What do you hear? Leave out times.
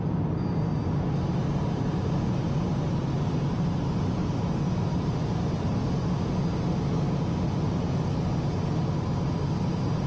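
Cockpit noise of a Cessna P210 Silver Eagle's Rolls-Royce turboprop engine and propeller on final approach: a steady low drone with a thin, even whine and airflow hiss, heard inside the cabin.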